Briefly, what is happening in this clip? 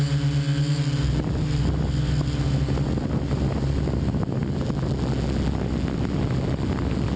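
Tarot 690S hexacopter's six electric motors and propellers droning steadily, recorded from the camera on the airframe, with wind buffeting the microphone.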